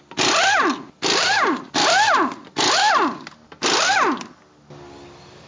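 Pneumatic impact wrench spinning off a wheel's lug nuts: five short bursts about a second apart, each rising and then falling in pitch as the wrench spins up and runs down.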